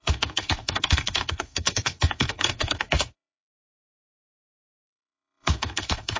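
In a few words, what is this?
computer keyboard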